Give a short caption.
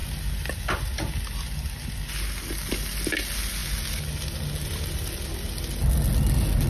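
Stir-frying in a metal wok: food sizzling over a steady low rumble, with a metal spatula scraping and clanking against the wok several times.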